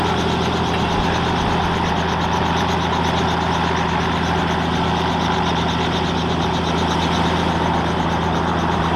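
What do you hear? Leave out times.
Robinson R44 Clipper II helicopter running on the ground after landing, its six-cylinder Lycoming IO-540 engine idling with the rotors turning.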